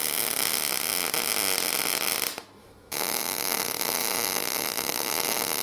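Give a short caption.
MIG welding arc of a Cebora Pocket Pulse inverter welder running 0.8 mm wire under an argon mix with 18% CO2: a continuous rasping, crackling buzz as a bead is laid on metal plate.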